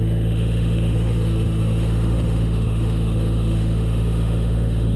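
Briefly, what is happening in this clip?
Rallycross car engine idling steadily.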